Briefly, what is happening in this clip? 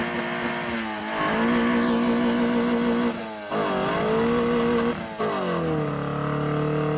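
Car engine revving hard during a burnout, rising and falling over and over with several short drops in revs.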